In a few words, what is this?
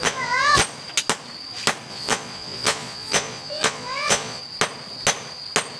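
blacksmith hammer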